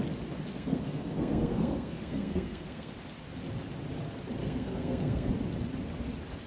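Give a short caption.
Heavy rain pouring onto paving.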